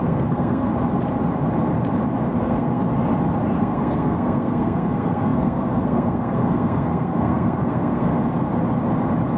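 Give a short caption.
Steady drone of an airliner's jet engines and rushing air heard inside the passenger cabin.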